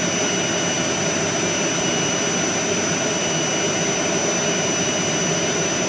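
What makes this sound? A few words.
vacuum cleaner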